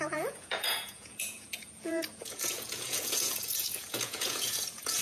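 Raw oysters in their shells clinking against a stainless steel bowl and against each other as a hand picks through them. A couple of sharp clicks come about a second in, then a dense run of clinks in the second half.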